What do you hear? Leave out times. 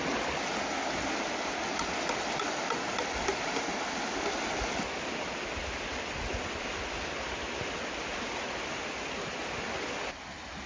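Shallow river rushing steadily over rocks and stones.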